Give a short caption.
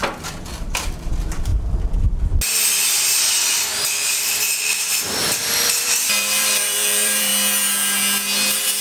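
A low rumble with a few sharp knocks.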